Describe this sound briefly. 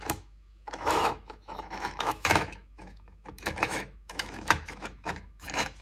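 3D-printed plastic truck parts being handled and pressed together by hand on a printer bed: irregular clicks and clacks of plastic pieces.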